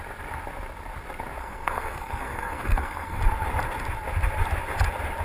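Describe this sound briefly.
Mountain bike riding over a rocky, snow-covered trail: a steady rolling noise from the tyres, with frequent knocks and rattles from the bike as it bounces over rocks and roots.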